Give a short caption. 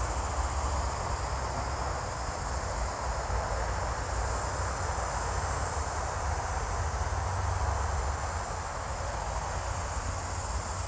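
Steady high-pitched chorus of insects.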